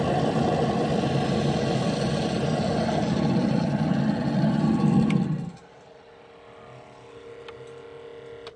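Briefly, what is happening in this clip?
Homemade turbojet engine running loud and steady.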